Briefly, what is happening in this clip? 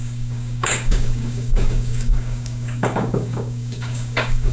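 Kitchen handling sounds at the stove: scattered clicks, knocks and clinks of utensils and pans.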